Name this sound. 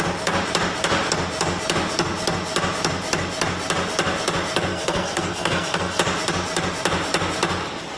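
power hammer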